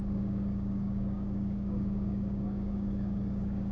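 Piper Malibu's engine and propeller running steadily, heard inside the cockpit as a loud, even drone with one strong steady hum.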